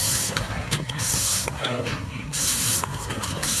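Weighted steel training sled dragged in short pulls across asphalt, a series of uneven scraping hisses.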